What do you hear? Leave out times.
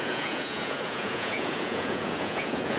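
Double-stack intermodal container cars rolling past at track speed: steady loud wheel-on-rail noise with rhythmic clicking and intermittent high wheel squeal.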